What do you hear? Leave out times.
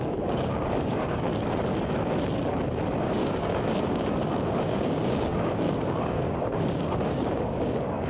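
Wind rushing over a helmet-mounted camera microphone as the horse gallops.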